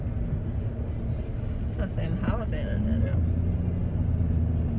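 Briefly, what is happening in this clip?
Car engine and road noise heard from inside the cabin while driving slowly, a low steady rumble with the engine hum rising and falling several times as the car speeds up and slows.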